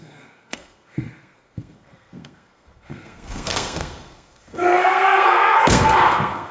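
A heavy door slam, a sharp single impact, over a loud held pitched sound that rises slightly. Before it come a few soft knocks and a swelling whoosh.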